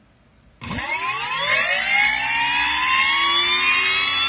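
Propdrive 4248 brushless outrunner motor, driven by a RedBrick ESC freshly flashed with SimonK firmware, starting suddenly about a second in and spinning up with a rising whine that levels off to a steady pitch near the end.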